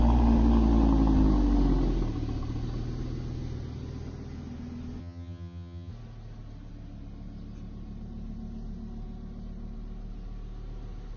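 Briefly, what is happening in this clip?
Lamborghini Gallardo LP560-4's V10 engine idling.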